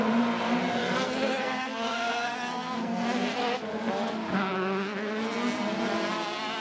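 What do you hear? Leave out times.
Several autocross buggy engines racing past on a dirt track, their pitches rising and falling and overlapping as the drivers accelerate and lift through the bend.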